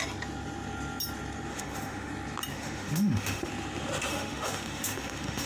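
Spoon and fork clinking and scraping on a ceramic plate while eating rice, in scattered light clicks. A short low voice sound that rises and falls comes about three seconds in and is the loudest moment.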